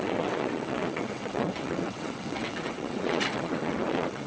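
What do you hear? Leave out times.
Heavy machinery running in a dense, steady noise with scattered clanks, and wind buffeting the microphone.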